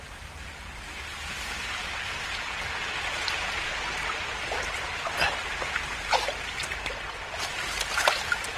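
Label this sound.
water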